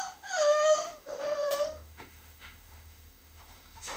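Six-week-old American Bully puppy whining as it is given its five-way vaccine injection: two high cries in the first couple of seconds, the first falling in pitch. A few faint clicks follow.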